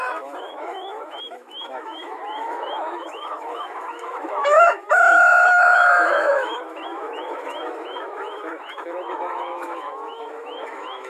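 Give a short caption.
A mixed flock of backyard chickens, Black Australorp hens among them, clucking continuously.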